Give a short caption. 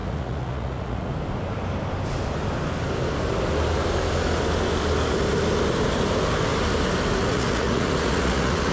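City street traffic.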